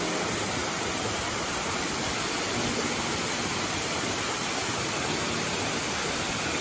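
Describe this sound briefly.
Waterfall cascading down a rock face: a steady, even rush of falling and splashing water.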